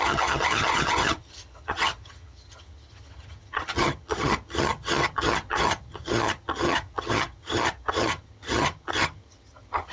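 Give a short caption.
Small violinmaker's finger plane shaving the spruce top of an old violin in quick, short strokes, in runs broken by a few brief pauses. Each stroke is a short rasp of the blade cutting wood as the top's over-coarse arching is planed down and refined.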